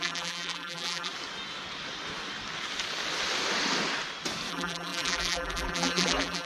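Nylon tent fabric rustling and flapping as a rainfly is lifted off and a dome tent is collapsed, over surf washing on the beach. The hiss swells and eases several times.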